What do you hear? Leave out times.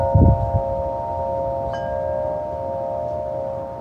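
Wind chimes struck over and over by a gust of wind, their several tones overlapping, under the low rumble of the gust.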